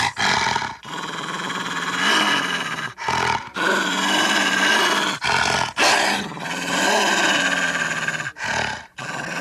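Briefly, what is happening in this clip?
Wolf growling and snarling: a nearly continuous growl broken by short pauses.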